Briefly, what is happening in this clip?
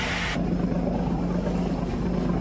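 Steady drone of a search vessel's engine under a rushing wind-and-water hiss.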